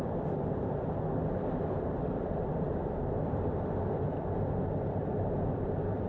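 Steady cabin noise of a vehicle cruising on an expressway: tyre and engine drone, mostly low in pitch, even throughout with no distinct events.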